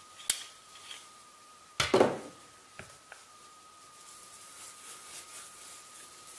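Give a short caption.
Rolling pin working a sheet of dough on a cloth towel: scattered soft knocks and rustles as it rolls and is handled.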